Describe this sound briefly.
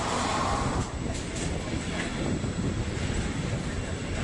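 Intermodal container freight train passing close by.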